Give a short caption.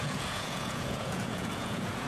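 Model railway train running along the track.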